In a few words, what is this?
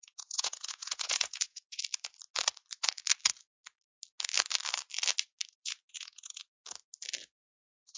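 Velcro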